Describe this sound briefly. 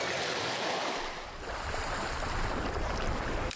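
Shoreline ambience of surf and wind.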